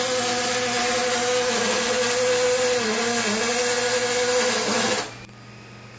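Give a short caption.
Robotic MIG welding arc (Lincoln R350 on Rapid Arc pulsed transfer, .035 ER70S6 wire) running with a steady pitched buzz over hiss and crackle.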